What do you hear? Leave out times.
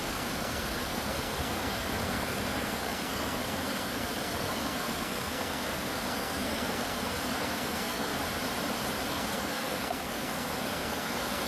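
Torrential rain pouring down steadily in a thunderstorm downpour.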